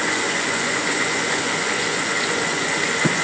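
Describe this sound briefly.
Steady sizzling of fish frying in a pan.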